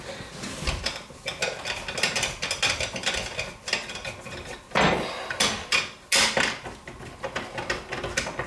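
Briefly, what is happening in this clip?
Hand screwdriver driving a screw through a metal leveling-jack bracket into a particleboard cabinet side: irregular metallic clicks, scrapes and clinks, with a few sharper knocks.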